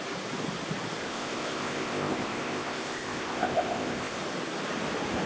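Waterfall rushing steadily, an even roar of falling water, with a couple of brief high chirps about three and a half seconds in.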